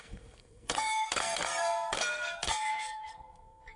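A shot timer's start beep cuts off, then five quick shots from a Steyr L9-A1 9mm pistol, each answered by the clang of a hit steel plate. The last plate rings on for over a second.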